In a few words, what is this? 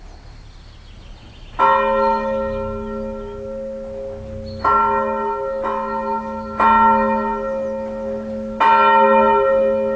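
church bell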